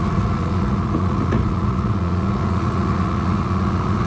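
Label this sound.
spray gun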